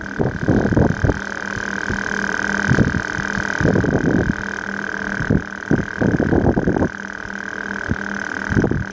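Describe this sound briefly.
Handling noise on a handheld compact camera's built-in microphone: irregular dull thumps and rubs from fingers on the camera and lens cap, over a steady high-pitched hum.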